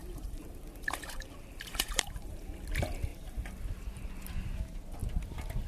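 Water dripping and splashing off a hooked catfish as it is lifted out of the river on a line, with scattered sharp splashes and drips.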